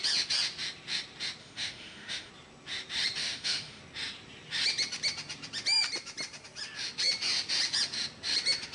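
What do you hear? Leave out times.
Puff-throated babbler calling: short, high whistled phrases repeated again and again with brief pauses, over a busy clicking background.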